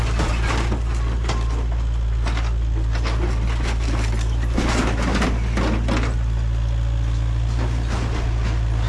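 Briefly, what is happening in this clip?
Kubota KX057 mini excavator's diesel engine running steadily under load while its claw tears into the minibus body. Repeated irregular cracks, crunches and scrapes come from the metal and wood being broken apart.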